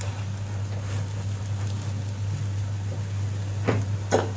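Egg omelette frying gently in a nonstick pan, a faint steady sizzle, with two light clicks near the end.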